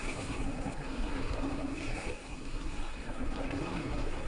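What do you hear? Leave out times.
Wind rushing over the microphone and small waves slapping a fishing boat's hull, over a steady motor hum that drops out briefly a few times. Scattered sharp clicks come from rod, reel and boat gear.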